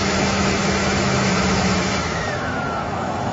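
80mm electric ducted fan of an RC jet whining at low throttle; about halfway through its pitch sags, then near the end it climbs sharply as the throttle opens for the takeoff run.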